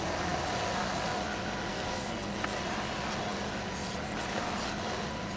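TYM 2515H compact tractor's diesel engine running steadily at a constant speed.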